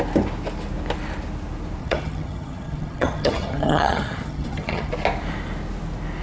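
Scattered light clicks and knocks, a second or so apart, from hands and tools handling plastic clips and fasteners on a car's body panels, with a short rustle about three and a half seconds in and a faint steady hum behind.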